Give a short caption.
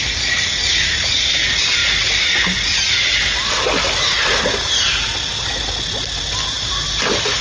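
Water splashing and sloshing as macaques swim and scramble in a stone pool, with a steady high insect drone running underneath.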